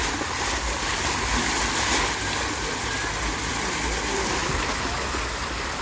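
Splash-pad fountain jets spraying up through a floor grate and falling back: a steady hiss and patter of water, with wind buffeting the microphone.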